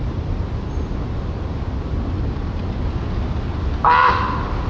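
Common raven calling twice, two hoarse croaks about a second apart near the end, over a steady low rumble of the ocean in the distance.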